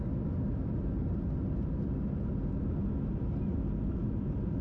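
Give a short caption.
Airliner cabin noise during landing.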